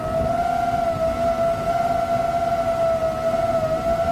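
DJI FPV drone's motors and propellers whining in steady flight: one constant high hum whose pitch wavers slightly up and down.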